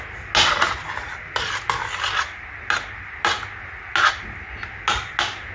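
A metal spoon stirring thick blended soup in a stainless steel pot, knocking and scraping against the pot's sides and bottom in about nine short, irregular strokes.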